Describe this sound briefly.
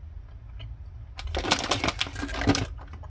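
A person chewing a gummy sweet: two bursts of quick clicky mouth sounds.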